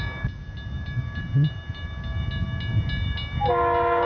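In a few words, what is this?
freight train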